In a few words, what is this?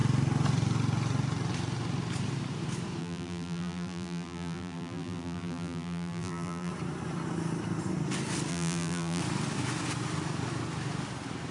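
engine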